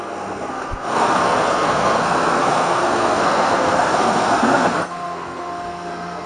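Rocky river rapids rushing, a loud steady noise of white water that comes in abruptly about half a second in and cuts off about four and a half seconds in. Quieter steady tones sit under it before and after.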